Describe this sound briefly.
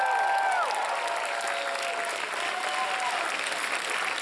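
Audience applauding in a large hall, a dense steady clapping throughout.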